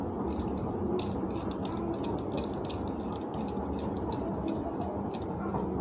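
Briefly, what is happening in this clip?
Scattered light metallic clicks and ticks as a mixer grinder motor is bolted back together by hand and with a screwdriver, over steady background noise.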